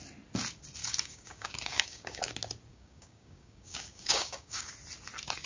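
Small clear plastic zip bags of round diamond-painting drills crinkling faintly as they are handled, in scattered short rustles.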